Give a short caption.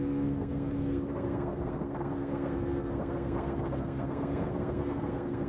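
A petrol-engined motorboat running at speed with a steady engine drone. Wind buffets the microphone and water rushes past the hull.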